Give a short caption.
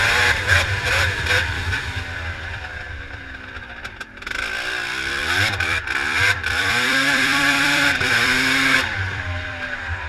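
Close-up motocross bike engine, a classic twinshock, revving hard with its pitch climbing and dropping back again and again, as under full acceleration through the gears.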